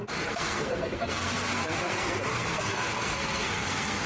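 Steady hissing kitchen noise behind a takeout counter that grows stronger about a second in, with faint voices beneath it.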